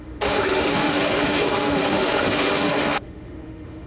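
Water running hard from a bathtub tap into the tub, starting suddenly and cut off after about three seconds.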